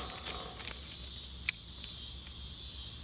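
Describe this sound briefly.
Outdoor insect chorus, a steady high buzzing over a low steady hum. Scattered sharp clicks and crinkles of a plastic bag of popcorn kernels being handled and cut open with a knife.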